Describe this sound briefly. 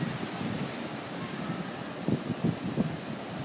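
Ocean surf breaking and washing up the shore, a steady rushing noise.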